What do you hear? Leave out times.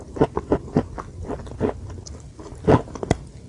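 Close-miked crunching bites and chewing of a crumbly white food, in irregular runs of sharp crackles.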